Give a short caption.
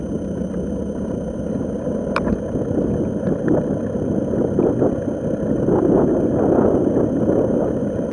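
Riding noise picked up by a bicycle-mounted action camera: a steady rumble of tyres on asphalt and wind on the microphone, with a few sharp clicks.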